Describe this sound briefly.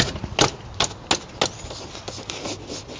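Ratchet wrench with a 36 mm socket loosening the oil filter cap of a BMW S65 V8.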